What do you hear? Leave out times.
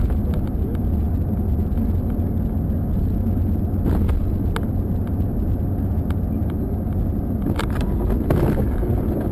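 Steady road and engine rumble inside a car's cabin at highway speed, with a few sharp ticks and knocks scattered through.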